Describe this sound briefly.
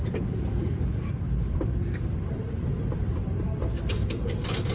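Steady low hum of an idling engine, with scattered sharp metallic clinks and knocks over it.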